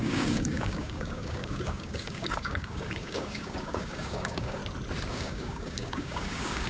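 Wind rumble on the microphone with scattered small clicks and knocks, the sharpest a little under three seconds in.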